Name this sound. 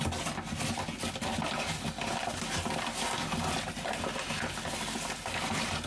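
flour scooping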